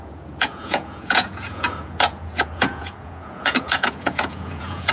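Hand tools working on a backhoe's fuel filter assembly: a run of sharp metallic clicks and clinks, irregularly spaced at about two a second, over a faint steady hum.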